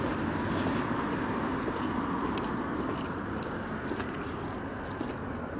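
Steady road-traffic noise from a freeway, slowly fading, with faint scattered clicks over it.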